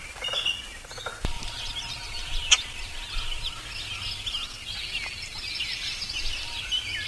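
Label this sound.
songbird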